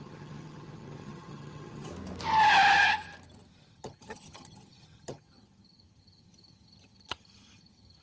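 Car engine running, then a loud tyre screech about two and a half seconds in lasting under a second as the car is pulled up sharply, after which the engine noise falls away. A few sharp clicks follow, with crickets chirping steadily.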